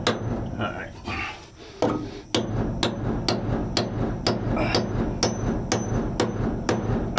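Claw hammer swung left-handed at a nail in a wooden door frame: sharp blows about two a second, with a pause from about half a second to one and a half seconds in. Many of the blows miss or glance off the nail; the hammerer counts hitting it only about one time in four.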